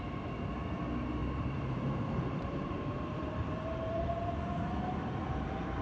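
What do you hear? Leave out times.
Bombardier Talent 2 (class 1442) electric multiple unit pulling away and accelerating, a steady running rumble under several held high tones.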